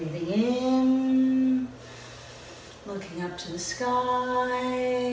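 A woman's voice chanting a long held note on the out-breath, twice, each note sliding up into a steady pitch, with a breath drawn in between.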